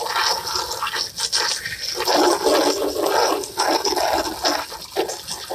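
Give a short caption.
Garden hose spray nozzle blasting water onto a plastic patio chair, a hissing spatter that swells and shifts as the jet moves over the seat and legs.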